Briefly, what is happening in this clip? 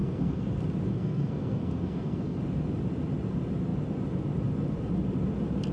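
Steady road and engine noise heard from inside a car's cabin while driving through a road tunnel.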